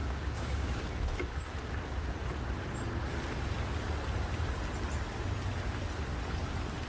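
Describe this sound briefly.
Steady low rumble and hiss of outdoor background noise, with a couple of faint sharp clicks.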